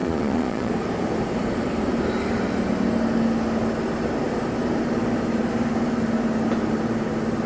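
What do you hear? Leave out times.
Electric subway-type train running slowly through an underground station: steady running noise.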